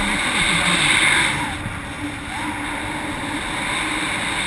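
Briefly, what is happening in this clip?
Airflow rushing over a GoPro's microphone as the paraglider flies: a steady rush of wind noise that swells louder several times with gusts.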